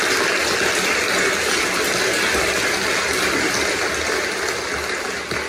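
A steady rushing noise from a television's speakers, fading away near the end.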